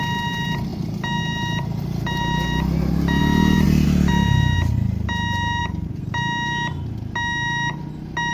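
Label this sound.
level crossing alarm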